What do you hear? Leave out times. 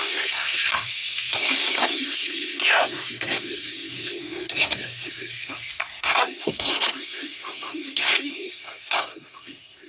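Squid and chopped vegetables sizzling in an oiled wok while a spatula stirs and scrapes against the pan several times.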